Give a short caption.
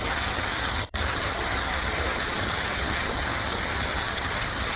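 Large crowd applauding, a steady even clapping that runs on without a break in the speech.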